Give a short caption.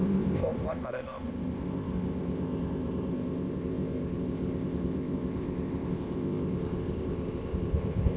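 A Honda car's engine, heard from inside the cabin, accelerating hard through the gears on the highway.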